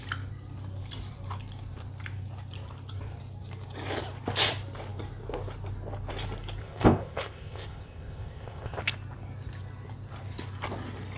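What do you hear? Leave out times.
A person chewing and biting through a bowl of Bangka-style bakmie (chicken noodles with toppings).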